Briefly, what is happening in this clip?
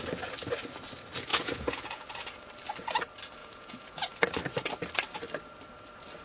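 Thin plastic comic book bags and cardboard backing boards being handled: scattered crinkles, rustles and small taps.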